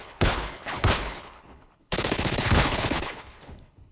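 Gunshots from a handgun: three single shots within the first second, each ringing out and dying away. About two seconds in comes a rapid burst of automatic fire that lasts about a second.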